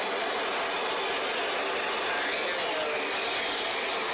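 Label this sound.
noise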